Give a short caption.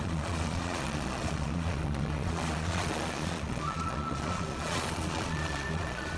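Wind buffeting the microphone over water rushing and hissing along the hull of an Island Packet 420 sailboat under sail, its bow wave breaking alongside.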